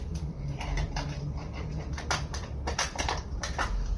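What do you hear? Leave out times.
Light, irregular clicks and taps of small objects being handled in the hands and on a tabletop, over a low steady hum.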